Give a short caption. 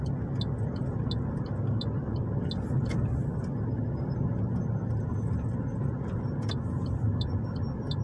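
Car engine and tyre noise heard from inside a moving taxi's cabin: a steady low hum with road rumble.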